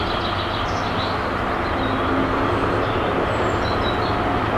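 Distant locomotive approaching along the track: a steady low running noise with a hum, growing slightly louder about two seconds in.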